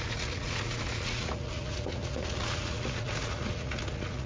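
Bubble-wrap packing rustling and crackling in a cardboard box as a hand digs through it, over a steady low hum.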